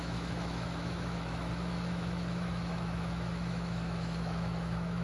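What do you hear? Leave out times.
Tamco S7000 combine harvester running at a steady working pace while harvesting corn: a continuous engine drone mixed with the noise of its cutting and threshing machinery, holding the same pitch and loudness throughout.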